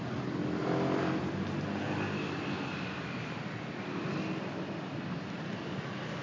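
Street traffic: a motor vehicle passes, growing louder about half a second in and then fading, over a steady background of traffic noise.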